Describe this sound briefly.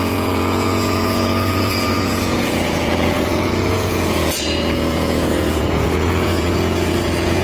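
Handheld two-stroke brush cutter (kusakari-ki) running at high revs while cutting grass, its pitch wavering slightly as it works.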